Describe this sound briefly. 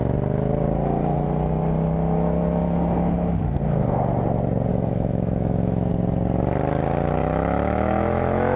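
Yamaha MT-07's 689 cc parallel-twin engine running under way.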